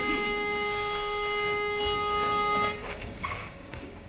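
Pitch pipe holding one steady note, giving the barbershop chorus its starting pitch, then cutting off about three seconds in.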